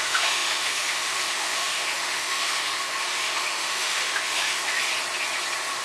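Hot oil sizzling steadily in a fryer, with faint crackles through the hiss.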